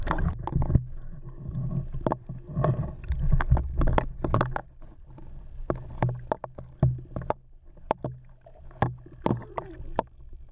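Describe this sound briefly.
Dolphins heard underwater: a dense, irregular run of sharp clicks over the rush and churn of seawater around the camera.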